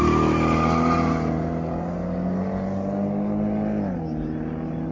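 Drag-racing cars, a black Chevrolet Malibu among them, launching and pulling away: a tyre squeal at the start, then engines revving higher as they draw off and fade. The pitch drops sharply about four seconds in at a gear shift.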